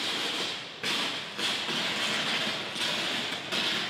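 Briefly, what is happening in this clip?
Fallen live power cable arcing and burning.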